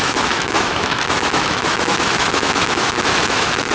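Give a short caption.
Consumer multi-shot firework battery going off in rapid succession: shots launching from the ground and bursting overhead, with a dense, continuous run of pops and crackles.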